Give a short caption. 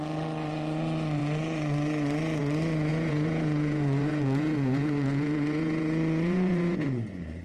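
Dodge Ram's Cummins turbo-diesel straight-six pulling a sled at full throttle under heavy load. The engine note rises as the truck launches, holds high and steady with slight wavers for most of the pull.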